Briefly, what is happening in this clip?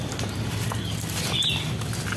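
Small knife cutting and scraping the fibrous husk of a green ivory coconut bonsai, with a few sharp clicks scattered through. Birds chirp in short rising calls in the background over a steady low hum.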